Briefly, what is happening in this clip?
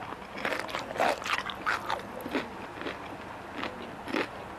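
A person biting into and chewing crunchy batter-fried oyster mushrooms, the crisp coating cracking in quick bursts of crunches.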